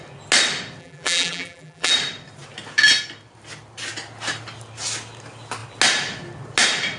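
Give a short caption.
Hand hammer striking the top die of a blacksmith's guillotine tool, which squeezes a glowing bar of Atlantic 33 flutagon steel held in tongs.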